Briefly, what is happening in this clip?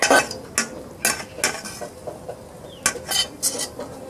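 A utensil clinking and scraping against a metal pan as cooked onions are tipped out of it.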